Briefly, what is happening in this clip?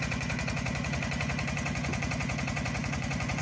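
A power tiller's 32-horsepower diesel engine running steadily with a fast, even knock.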